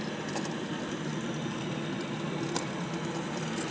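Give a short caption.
A machine running steadily, with irregular sharp clicks and clatter over it.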